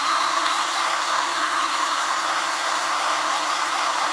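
WLtoys 12427 1/12 crawler's electric motor and gearbox whining steadily at full throttle, its wheels spinning freely with the car held off the ground, then spinning down near the end. This is a load test: the 2S LiPo's cell voltage sags while the motor runs.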